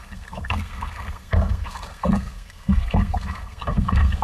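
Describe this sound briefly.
Choppy water slapping and splashing against a kayak's hull under way, in irregular surges, with wind buffeting the deck-mounted camera's microphone.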